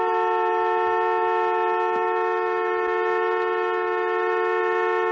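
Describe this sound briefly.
A flipped car crashing down onto its wheels with a knock and a noisy clatter of impact.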